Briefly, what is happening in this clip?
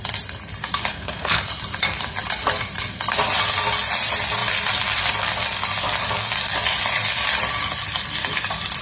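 Whole spices, green chillies and sliced onions sizzling in hot oil and ghee in a pot.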